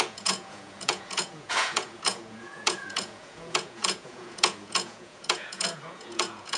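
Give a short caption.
Wooden-geared pendulum wall clock ticking steadily.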